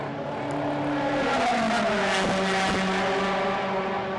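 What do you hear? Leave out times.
DTM race cars' V8 engines running, several heard at once.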